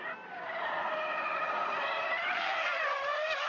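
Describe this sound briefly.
Car tyres squealing as a sedan drifts in sustained slides: a loud, unbroken screech whose pitch wavers up and down as the slide changes.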